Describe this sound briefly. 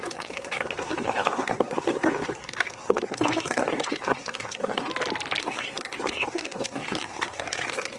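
A flock of ducklings peeping constantly all together, many overlapping calls, with paddling and splashing in shallow water.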